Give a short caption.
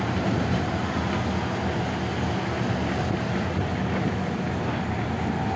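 Steady engine and road noise of a vehicle driving along a city road, heard from on board.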